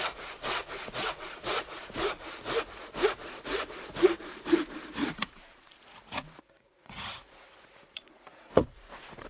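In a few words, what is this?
hand saw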